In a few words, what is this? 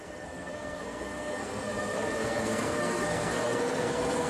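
train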